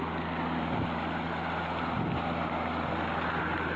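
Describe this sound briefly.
Water rushing and churning over a concrete weir, with a steady low hum underneath.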